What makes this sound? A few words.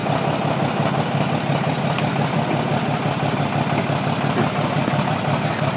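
truck engine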